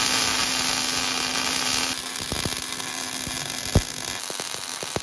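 Wire-feed MIG welder laying a bead on a steel truck frame: a steady buzzing hiss, changing about one and a half seconds in to a sparser crackle with sharp pops.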